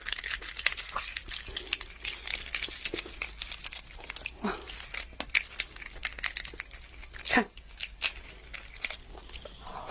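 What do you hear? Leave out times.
Eggshell crackling and cracking as a marinated egg is peeled by hand, in a dense run of small clicks.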